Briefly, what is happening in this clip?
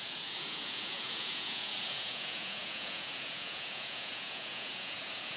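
Waterfall: a steady rush of water pouring over rock.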